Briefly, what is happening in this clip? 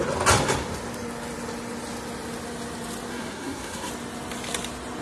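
Komatsu hydraulic excavator's diesel engine running with a steady hum.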